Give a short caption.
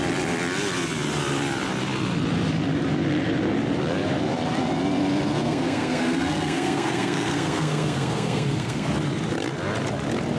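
Motocross dirt bikes racing, their engines revving up and falling back again and again without a break as the riders accelerate and shift.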